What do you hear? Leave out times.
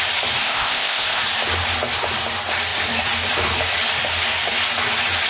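Chopped onions, tomatoes and peas sizzling in hot oil in a kadhai as a spatula stirs and scrapes them, with a few light taps of the spatula on the pan.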